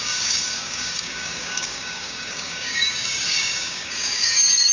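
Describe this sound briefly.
Union Pacific freight train rolling past a grade crossing.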